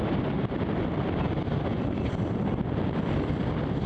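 Steady low rushing noise with no distinct knocks or tones, heard inside a small sailboat's cabin at sea.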